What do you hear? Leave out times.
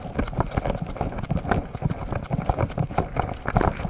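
A walking Siberian husky's paws and claws tapping in quick, irregular steps, picked up by a camera strapped to its back: first on a dirt trail.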